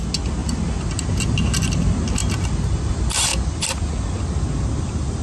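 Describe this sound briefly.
Cordless power driver with a nut-driver bit run in short bursts, tightening the bolts of a blower motor's mounting bracket a little at a time.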